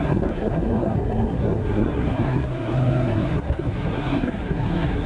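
Wind buffeting the microphone, with a distant diesel locomotive horn sounding faintly over it: one blast ending just after the start and another long blast from about two and a half seconds in.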